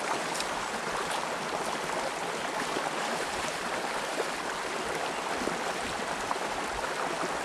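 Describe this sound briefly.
Shallow rocky creek running over stones: a steady rush of flowing water.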